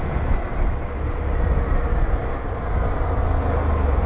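Steady wind rush buffeting the camera's microphone while a Bajaj CT 125X single-cylinder motorcycle is ridden at road speed. Engine and road noise run underneath.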